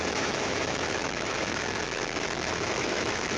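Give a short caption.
Combine harvester running steadily while harvesting corn, heard from inside the cab: a loud, even machine drone with a low hum underneath.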